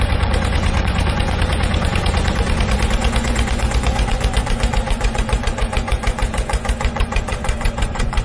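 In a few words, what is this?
tractor engine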